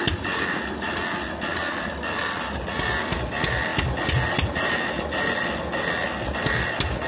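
Merit hot-tube stationary engine running at a slow, even beat of about two strokes a second, with sharp mechanical ticks over a low thudding pulse. Under it runs the steady hiss of the torch flame heating the hot-tube ignitor.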